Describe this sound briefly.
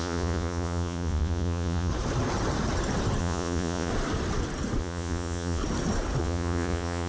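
Gusting wind buffeting the microphone over sea surf washing against the rocks: a loud, steady rushing noise with a deep rumble that swells and eases.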